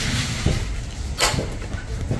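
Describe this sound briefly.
Plastic clicks and snaps from a fibre-optic fusion splicer as optical fibres are seated and its fibre clamps and lid are closed, with light handling noise between. There are four sharp clicks.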